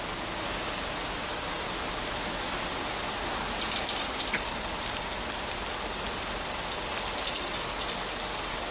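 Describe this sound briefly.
Steady city road-traffic noise, a continuous rush of vehicles on a multi-lane road, swelling slightly a couple of times as vehicles pass.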